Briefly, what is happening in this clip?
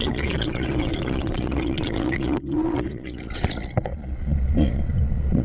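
Underwater noise of a spearfishing dive: rushing water and rumble against the camera housing, with scraping and knocks.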